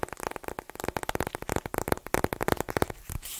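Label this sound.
photo album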